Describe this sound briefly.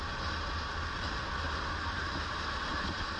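Onboard sound of a rental racing kart at speed: its small engine running steadily under a heavy low rumble, with a faint engine whine that slowly rises and falls in pitch. The driver found this kart down on power.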